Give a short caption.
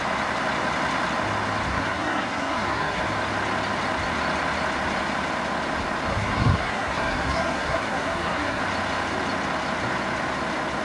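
Steam locomotive standing with its machinery running: a steady mechanical hum and whine with several held tones, and a low hum that comes and goes.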